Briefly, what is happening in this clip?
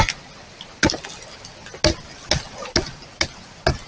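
A hand hoe (zappa) chopping repeatedly into hard, stony ground while digging out a metal detector target.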